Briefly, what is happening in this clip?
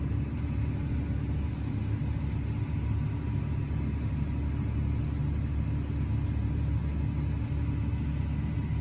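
A large vehicle's engine running steadily at constant speed, a continuous low drone with steady higher hums over it.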